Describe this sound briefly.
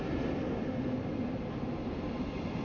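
EF65 electric locomotive and a string of empty flat wagons passing through a station.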